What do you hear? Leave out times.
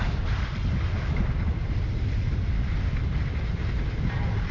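Wind buffeting a helmet-mounted GoPro's microphone during a downhill ski run, a heavy low rumble with the skis scraping and hissing over the snow.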